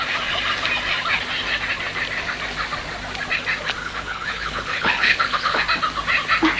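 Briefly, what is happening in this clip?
Forest ambience: a dense, unbroken chorus of wild animal calls with fast pulsing.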